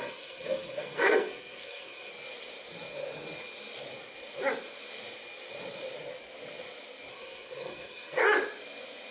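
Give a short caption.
Bernese Mountain Dog barking at a vacuum cleaner it dislikes.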